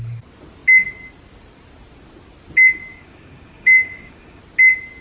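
Samsung oven control panel beeping as its keypad buttons are pressed to enter a bake temperature of 460 degrees: four short, single-pitched beeps, unevenly spaced about a second apart.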